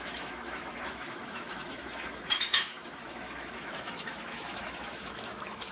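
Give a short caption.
Metal spoon clinking against a small glass bowl as sauce is stirred, in quick runs of clinks, over the steady sound of a fish stew simmering in the pan.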